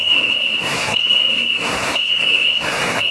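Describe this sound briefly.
Ngo long-boat crew paddling hard in unison.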